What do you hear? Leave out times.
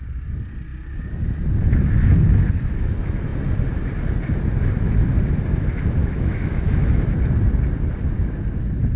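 Wind buffeting an action camera's built-in microphone on a moving motorcycle, with the engine running underneath.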